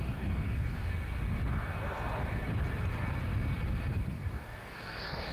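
A Dassault Mirage's turbojet on landing approach, heard as a steady low rumble. About four and a half seconds in, a high whine rises as the jet passes close by.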